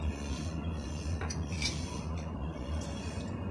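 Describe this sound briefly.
Fork and knife scraping and clicking against a ceramic plate as food is cut and eaten, a few light clinks over a steady low hum.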